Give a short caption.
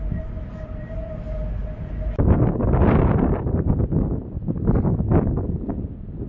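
Steady roar of wind over a ferry's open upper deck.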